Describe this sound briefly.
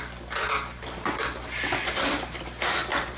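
Cardboard packaging being handled: an inner tray scraping as it is worked out of its cardboard sleeve, with irregular rustles, taps and knocks as the box is turned over.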